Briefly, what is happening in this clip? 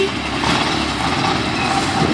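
Truck and car engines running.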